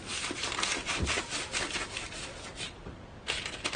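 Baking paper rustling and crinkling as hands press and tuck it around a shaped baguette loaf in a baking tray, in quick close strokes, with a short pause about three seconds in before more rustling.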